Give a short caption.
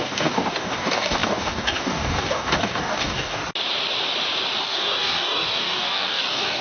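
Large hail and heavy rain pelting the ground, with a dense patter of sharp hailstone strikes.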